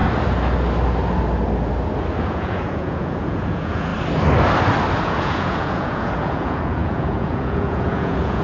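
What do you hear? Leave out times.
Motorway traffic: a steady wash of tyre and engine noise.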